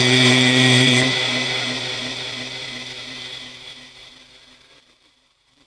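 Male Quran reciter's long held note in mujawwad recitation, which ends about a second in; its reverberation through the sound system then fades away over the next few seconds.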